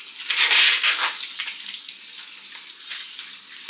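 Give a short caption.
Water running from a tap into a sink.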